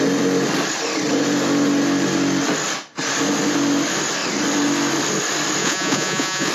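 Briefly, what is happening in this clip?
Cordless power saw cutting through the wooden door-frame header, its motor running steadily under load.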